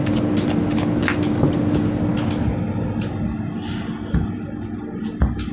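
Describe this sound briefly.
A deck of oracle cards shuffled by hand.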